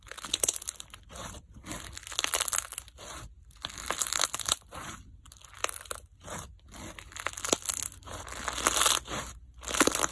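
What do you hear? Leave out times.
Crunch slime made with bingsu beads and microbeads being stretched and squeezed by hand, the beads crunching and crackling with each squeeze.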